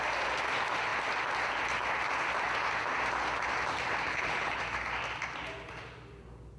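Audience applauding, dense clapping that dies away about six seconds in.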